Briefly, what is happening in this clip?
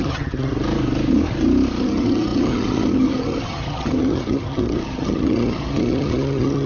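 2018 Beta 500RR dual-sport dirt bike's single-cylinder four-stroke engine running under way on a trail ride, its pitch and level rising and falling as the throttle is opened and rolled off.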